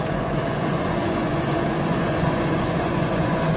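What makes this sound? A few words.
ship engine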